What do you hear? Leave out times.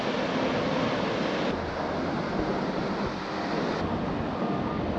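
Rushing whitewater of a mountain creek, a steady loud hiss.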